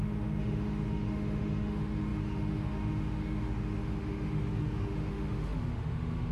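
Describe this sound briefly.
Heavy-equipment diesel engine running at a steady speed.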